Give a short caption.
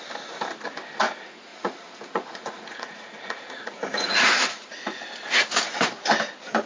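Scattered light clicks and scrapes of a screwdriver working at a three-gang wall light-switch plate.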